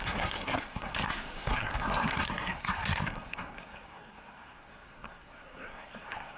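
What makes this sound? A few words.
water splashing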